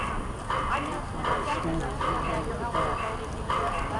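Indistinct voices of spectators and players at an outdoor soccer game, with a soft sound repeating a little more than once a second over a steady low rumble.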